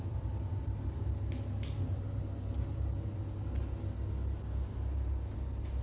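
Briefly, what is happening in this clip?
Steady low rumble of a bakery's revolving bread oven running, with a few light clicks scattered through it.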